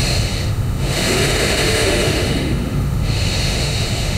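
Slow, deep breathing through the nose, heard as long breaths of about two seconds each with short pauses between, from a person holding a yoga pose.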